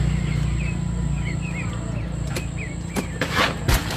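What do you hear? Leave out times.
A machete hacking at a jackfruit stalk in the tree.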